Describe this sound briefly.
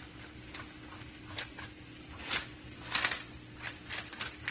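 A fork scraping and raking the strands out of a roasted spaghetti squash half, in short, irregular scratchy strokes.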